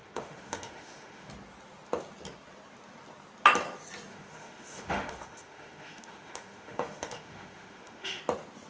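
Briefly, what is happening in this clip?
Steel ladle stirring a thickened milk and cornflour mixture in a steel pot, knocking and scraping against the pot in faint, irregular clinks.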